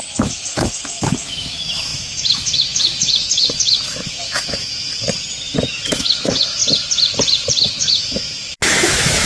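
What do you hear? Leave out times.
Outdoor ambience: scattered knocks and clicks with short runs of high, quickly repeated chirps.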